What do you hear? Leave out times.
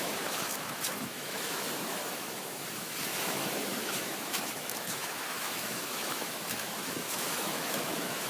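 Small waves washing in and sliding back on a beach, with wind buffeting the microphone. A few faint sharp clicks stand out over the steady wash.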